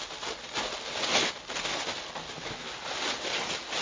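Wrapping on a t-shirt crinkling and rustling in irregular bursts as it is torn open and pulled off by hand.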